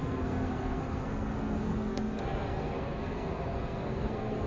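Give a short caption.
Steady ventilation hum and low rumble of a large indoor exhibition hall.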